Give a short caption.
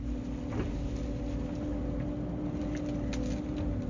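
CAT 308 excavator's diesel engine running at a steady pitch.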